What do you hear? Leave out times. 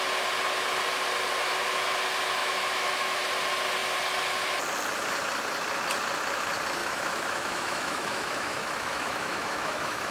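Emergency vehicles' engines idling, a steady din of running motors.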